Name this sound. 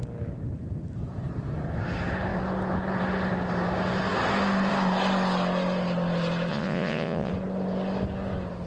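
car engine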